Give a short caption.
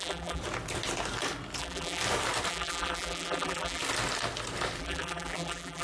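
Clear plastic zip-lock bag crinkling and crackling in irregular short clicks as it is opened and handled, with the kit's circuit board and small parts shifting inside.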